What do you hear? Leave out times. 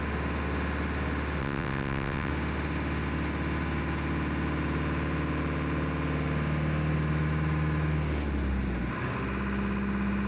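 Powertrac Euro 55 tractor's diesel engine running steadily at raised speed, its pitch shifting slightly up and down.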